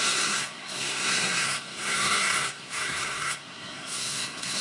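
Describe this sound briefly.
Wood being worked on a wood lathe: a hand tool rasping against the spinning workpiece in short repeated strokes with brief breaks between them.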